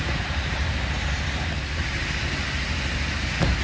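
Steady outdoor background noise, a low rumble under an even hiss, with one sharp click about three and a half seconds in.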